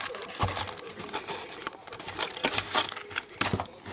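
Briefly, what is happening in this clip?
Packaging being pulled off by hand: crinkling and tearing with dense, irregular crackles and rustles.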